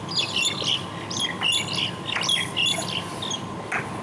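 Small birds chirping in quick, high-pitched bursts, in three clusters. A few faint taps of chalk on the blackboard come in between.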